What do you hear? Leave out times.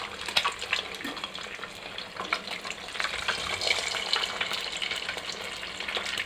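Eggs frying in hot oil in a nonstick wok: a steady sizzle full of small pops and crackles.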